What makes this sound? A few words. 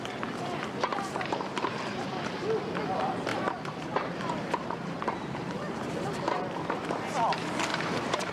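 tennis ball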